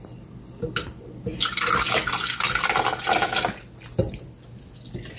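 Milk poured from a stainless steel cup into a blender jar, running and splashing for about two seconds, with a light knock of the container just before and just after.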